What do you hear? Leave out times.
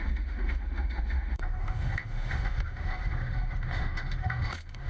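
Pickup truck driving off-road over rough dirt, with its engine running and body and cab rattling.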